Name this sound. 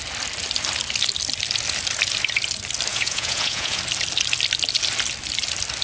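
frying food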